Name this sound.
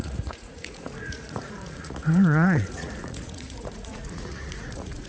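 microphone rumble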